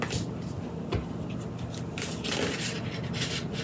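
Tarot cards being shuffled by hand: a few soft, irregularly spaced card snaps and slides.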